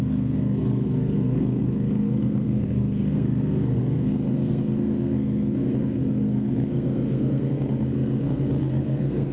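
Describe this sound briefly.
Super Street race car's engine heard from inside its cockpit, running at a steady low pitch.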